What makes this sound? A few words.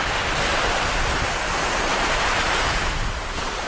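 ocean waves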